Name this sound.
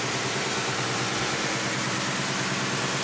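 wide belt sander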